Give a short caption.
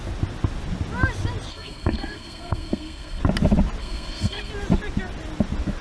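A Nerf blaster being primed and fired, sharp clicks and knocks scattered through, over low wind rumble on the microphone. Faint voices come in at times.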